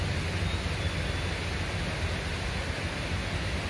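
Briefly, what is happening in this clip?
Steady rushing noise of flowing river water, with a low rumble underneath.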